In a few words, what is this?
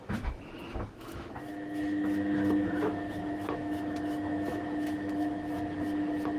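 appliance hum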